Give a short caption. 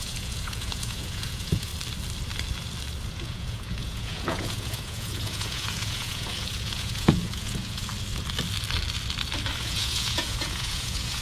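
A thick New York strip steak sizzling steadily on a Blackstone griddle.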